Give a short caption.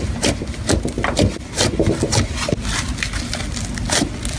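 Hands squishing and mixing several slimes, with frequent irregular sticky clicks and pops as the slime is pressed and pulled.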